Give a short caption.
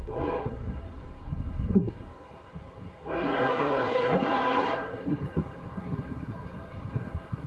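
Air horn of a CP ES44AC diesel locomotive sounding for a grade crossing as the train approaches.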